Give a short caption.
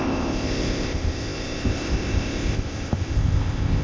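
Ducati Monster 900's air-cooled L-twin engine under way while riding.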